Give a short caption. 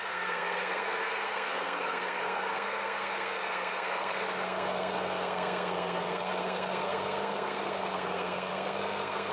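John Deere 8410 tractor's six-cylinder turbo diesel engine running steadily under heavy load while pulling a three-bottom plough through wet, sticky soil.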